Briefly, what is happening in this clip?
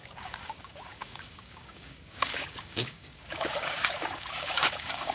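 Water trickling and pouring off a black tube eel trap lifted out of a muddy canal, with splashing as it is worked in the water.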